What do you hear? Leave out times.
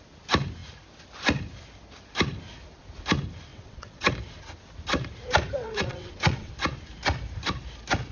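Two wooden pestles pounding pearl millet (mahangu) in a wooden mortar in turns, each stroke a sharp knock.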